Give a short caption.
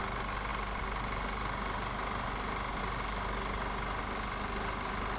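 Steady drone of car engine and road noise heard inside the car's cabin, with a constant hum and hiss that does not change.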